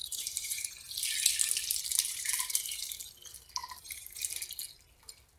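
Whey from curdled milk pouring out of a metal pan onto a muslin cloth in a strainer, splashing and trickling through as the paneer curds are strained. The pour starts just after the opening, is heaviest in the first half and tapers off toward the end.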